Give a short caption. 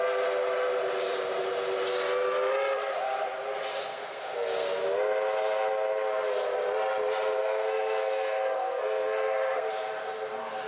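Steam locomotive working a train.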